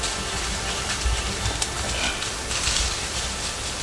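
Light rustling and crackling in dry leaf litter, with a short bird chirp a little past the middle, over a low wind rumble.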